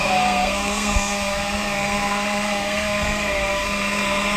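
Countertop blender motor running steadily at speed, blending fruit and milk into a smoothie: a loud, even whir with a steady hum.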